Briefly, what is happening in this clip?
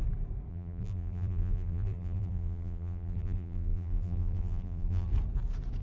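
Car driving: a steady low rumble of road and engine noise that swells and eases, with a few faint clicks and ticks.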